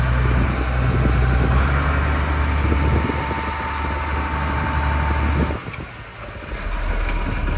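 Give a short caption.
1994 Case IH 7220 Magnum tractor's six-cylinder diesel engine running steadily under the cab floor while the power-shift tractor is worked through its gears.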